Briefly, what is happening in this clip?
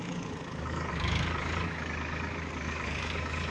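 A steady low engine drone, like an idling motor, under a hiss that rises and falls a little.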